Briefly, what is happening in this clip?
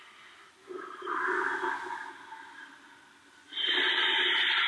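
A man breathing deeply and audibly, paced to slow cat–cow stretches.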